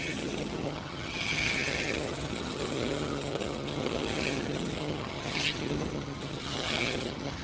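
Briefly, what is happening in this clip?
Wind rushing over the microphone while skiing downhill.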